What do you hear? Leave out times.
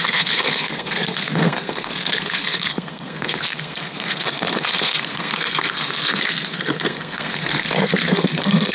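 Plastic water bottle crinkling and crackling in irregular bursts as several puppies chew and tug at it.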